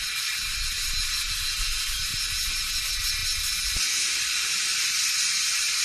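Steady high-pitched hiss of outdoor ambience, with low rumbling on the microphone from about a half to three and a half seconds in.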